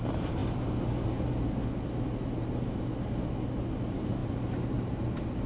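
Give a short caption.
Air-handler blower running steadily with a low electrical hum. It is kept running by a burnt heat-strip relay on the control board that has melted shut and feeds power back to the blower.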